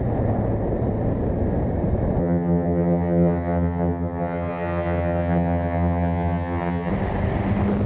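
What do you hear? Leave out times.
Suzuki GSX-R sport bike's engine running at road speed, its pitch rising and falling several times as the throttle opens and closes through the bends, under a heavy rush of wind noise.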